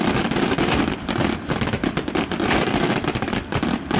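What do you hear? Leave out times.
Fireworks display: a dense, continuous barrage of rapid bangs and crackling from aerial shells bursting in quick succession, with ground fountains spraying sparks.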